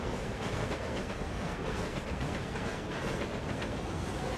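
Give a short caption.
Freight locomotive horn on the lead GE ES44DC sounding several blasts over the engine's low rumble as it approaches.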